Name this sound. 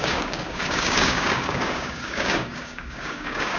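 fabric rustling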